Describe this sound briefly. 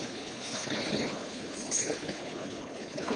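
Freight train cars (autoracks, covered hoppers and boxcars) rolling past at speed: a continuous rumble of steel wheels on rail, broken by a steady run of clacks as the wheels cross the rail joints.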